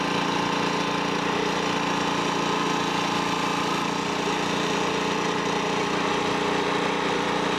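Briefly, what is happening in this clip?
Small petrol engine of a firefighters' hydraulic rescue-tool power unit running steadily at a constant speed.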